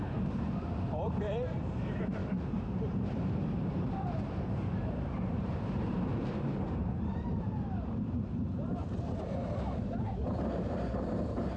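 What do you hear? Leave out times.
Arrow steel looping roller coaster train in motion, heard from a rider's seat: a steady, loud rush of wheel rumble and wind, with riders' screams and whoops rising and falling at several points.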